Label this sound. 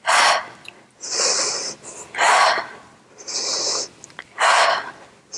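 breathing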